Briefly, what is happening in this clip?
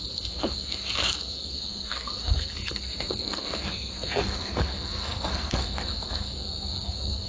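Insects trilling steadily in a high pitch, with scattered rustles, light knocks and footsteps as paper and wood are handled to lay a fire.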